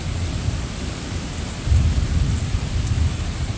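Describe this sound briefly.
Thunderstorm.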